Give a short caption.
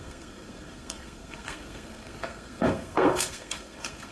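Crinkling and clicking of a small clear plastic bag being handled.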